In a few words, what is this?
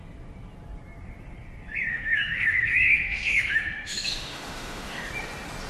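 bird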